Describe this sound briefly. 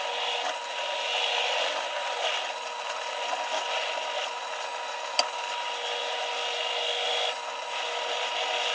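Wire wheel brush spinning in a drill press, scrubbing rust off a ball peen hammer head: a steady motor hum under a harsh scratching that swells and eases as the head is pressed and turned against the bristles.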